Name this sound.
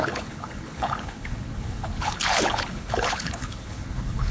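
water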